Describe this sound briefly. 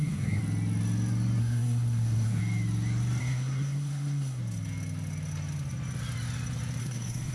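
Off-road competition truck's engine running loud at high revs, the revs dipping and picking back up a few times.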